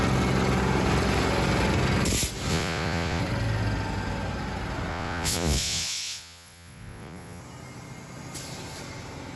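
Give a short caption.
Silage bagging and press machine running steadily: conveyor and electric motors.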